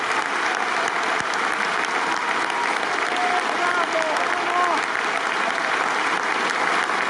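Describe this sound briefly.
Opera house audience applauding steadily, a dense, unbroken clapping, with a few voices calling out over it now and then.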